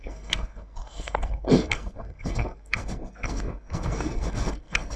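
Close-up eating sounds of two people chewing and smacking their lips over rice, dal and pork curry eaten by hand, a run of short, irregular wet clicks.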